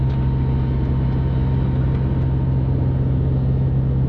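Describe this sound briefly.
Komatsu PC27MR mini excavator's diesel engine running at a steady speed, a constant low hum.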